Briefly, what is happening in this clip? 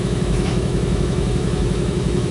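A motor runs steadily with a low, fast-fluttering hum, and a few faint light clicks come over it.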